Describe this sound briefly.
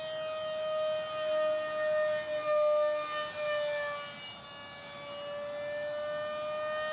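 Skyangel 50mm electric ducted-fan A-4 Skyhawk model jet in flight: a steady high-pitched fan whine. It swells and fades several times as the jet passes, with the pitch sliding slightly up and down.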